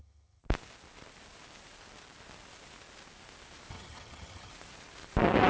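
Steady hiss of an old newsreel soundtrack, set off by a sharp click about half a second in. Near the end a much louder sound cuts in abruptly.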